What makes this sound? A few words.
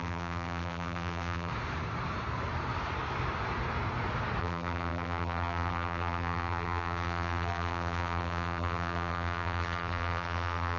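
car engine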